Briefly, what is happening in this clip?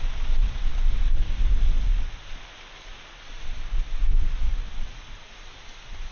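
Wind buffeting the microphone in gusts: a low rumble that swells and eases several times.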